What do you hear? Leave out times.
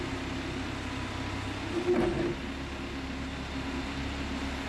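A Case 580L Series 2 backhoe loader's diesel engine running steadily while the hydraulics work the backhoe boom. The engine note swells and eases several times as the boom moves.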